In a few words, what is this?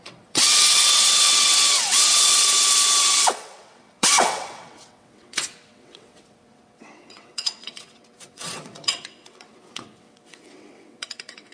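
power tool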